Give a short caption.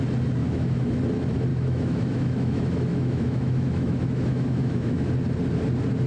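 Cabin drone of an ATR 42-600's Pratt & Whitney PW127M turboprop engines and propellers at taxi power, heard from inside the fuselage: a steady, even hum with a strong low tone.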